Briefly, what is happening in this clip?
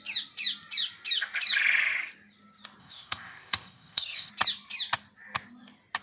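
Snail shells being cracked and broken open by hand against a stone slab: a string of sharp cracks and clicks, with a couple of short rasping bursts.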